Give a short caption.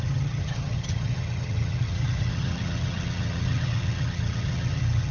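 Opel Omega B's 2.0-litre X20SE inline-four petrol engine idling steadily, with its oil filler cap removed.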